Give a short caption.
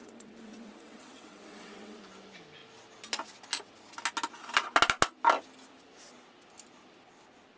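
Metal parts of a Disston back saw clinking and clicking as the wooden handle is fitted onto the steel blade.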